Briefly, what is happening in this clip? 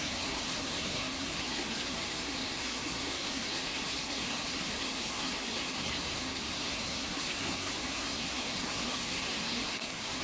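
Flour-coated chicken legs deep-frying in oil over low heat.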